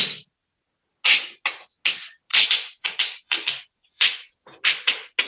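Chalk tapping and scratching on a chalkboard as an equation is written: many short, sharp strokes in quick irregular runs, with a pause of about a second near the start.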